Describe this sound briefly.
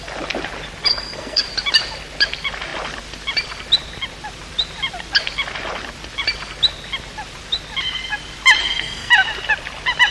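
Coots calling.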